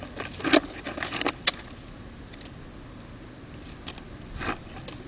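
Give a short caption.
Freestyle skateboarding on asphalt: a scattering of sharp clacks and knocks as the deck, tail and wheels hit the ground during truckstands and board flips, over a low rolling noise.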